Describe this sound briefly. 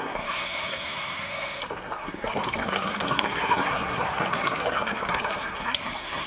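Scuba diver breathing through a regulator underwater.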